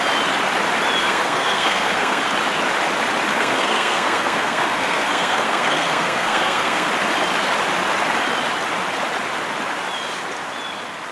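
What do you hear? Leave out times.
Steady rush of flowing river water, with faint short high chirps now and then.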